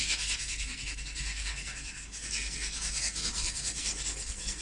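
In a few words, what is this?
charcoal drawing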